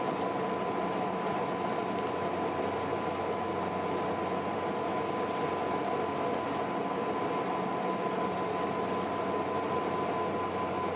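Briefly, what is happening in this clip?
Steady cabin drone of a Saab 340B's twin General Electric CT7 turboprop engines and propellers in flight, heard from inside the cabin: a low hum with a steady high whine over the rush of air.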